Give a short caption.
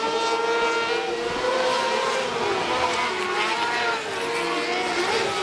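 Several small race-car engines running laps together on a dirt oval. Their overlapping pitches rise and fall as the cars accelerate down the straights and back off for the turns.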